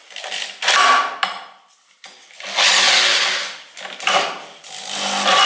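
Cordless drill spinning an old engine over through the starter motor's armature shaft in short bursts, about four times, then running steadily near the end. This is the first cranking attempt, and the engine does not catch.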